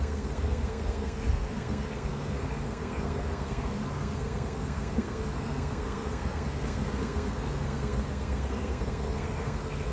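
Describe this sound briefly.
Honey bees buzzing steadily over an open hive, a continuous hum.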